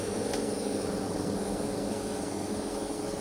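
Soda fountain machine running, with a steady motor hum and hiss, while plain carbonated soda pours from a dispensing valve into a glass.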